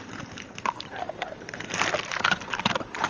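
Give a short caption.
Rustling and crackling of dry leaves and brush with irregular sharp twig snaps, as someone moves through forest undergrowth.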